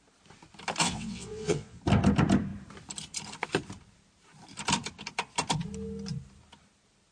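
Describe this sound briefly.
A 1972 Mercedes-Benz 350 SLC's 3.5-litre M116 V8 cold-started. A few clicks and knocks come first.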